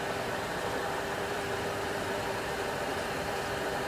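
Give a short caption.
Steady in-flight cockpit noise of a Boeing 737 Classic full flight simulator: a continuous engine drone and air noise with a steady hum running through it.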